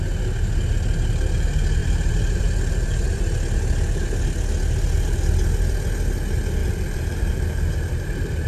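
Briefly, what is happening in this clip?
ICE-TD class 605 diesel multiple unit rolling past.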